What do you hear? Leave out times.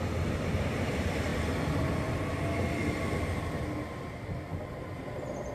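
Passenger train moving through the station.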